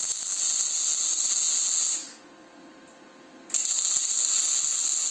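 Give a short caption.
Electric arc welding on steel plate: two runs of steady crackling sizzle.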